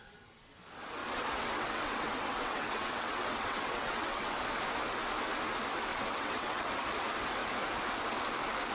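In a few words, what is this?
waterfall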